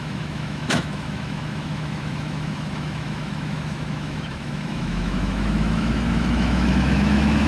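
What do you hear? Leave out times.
Ford F-550's Power Stroke V8 turbodiesel idling.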